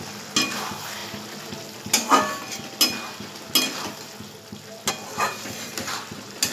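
Spatula scraping and knocking against a metal pan while stirring a thick egg-and-potato curry gravy that sizzles in the pan. About eight uneven strokes over a steady sizzle.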